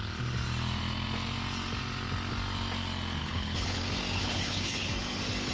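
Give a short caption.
Backpack brush cutter engine running steadily while its blade cuts grass.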